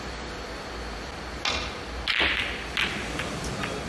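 Snooker break-off: the cue tip strikes the cue ball with a sharp click, and about half a second later the cue ball hits the pack of reds in a loud burst of ball-on-ball clicks. A few scattered, fainter clicks follow as the reds spread.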